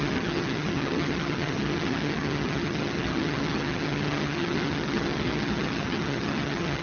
Island Štvanice, Praha, Česko - Water rolling over the Weir on the Vltava river
Water rolling continuously over the weir on the Vltava river by the hydroelectric power plant on the tip of the Štvanice island. Recorded on Zoom H5 with the SSH6 shotgun mic.